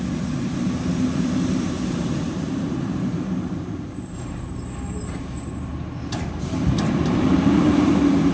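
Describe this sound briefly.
Diesel engine of an automated side-loader garbage truck revving up and falling back in about five swells as it moves along and pulls up, with short air-brake hisses between the revs.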